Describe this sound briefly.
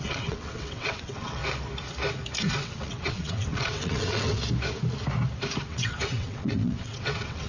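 Powdery freezer-frost ice coated in matcha powder, crunching and crumbling in a steady run of small crackles as gloved hands squeeze and break the chunks and it is chewed.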